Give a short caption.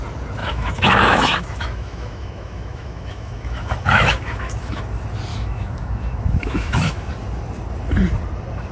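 A puppy barking a few times in short bursts.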